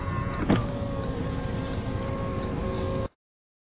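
Electric motor whine of the car's power door mirror moving, steady, with a click about half a second in. The sound cuts off suddenly near the end.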